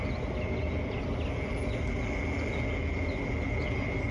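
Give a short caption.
Outdoor ambience.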